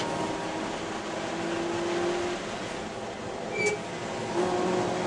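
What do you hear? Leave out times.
A 2001 Ford Escort ZX2's 2.0-litre four-cylinder engine, heard from inside the cabin during hard track driving, its pitch climbing several times under acceleration and falling back between climbs, over heavy wind and road noise.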